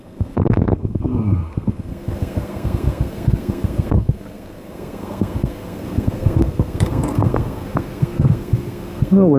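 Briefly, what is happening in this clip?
Irregular low knocks and bumps of handling on a fishing boat as a small fish is landed and unhooked, over a faint steady hum.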